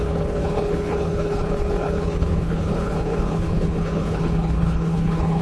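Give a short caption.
Suzuki outboard motor running at steady high revs with the boat planing at speed, over rushing water and wind on the microphone.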